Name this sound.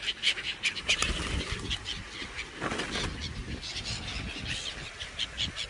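bird wings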